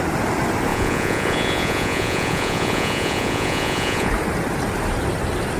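Floodwater of a swollen, muddy river rushing and churning past a concrete edge, a steady noise with no letup.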